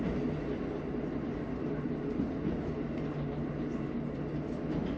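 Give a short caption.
KiHa 54 diesel railcar running along the track, heard from inside its rear driving cab: a steady running drone of the train on the rails.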